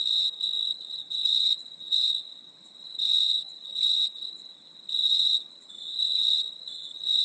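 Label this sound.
cricket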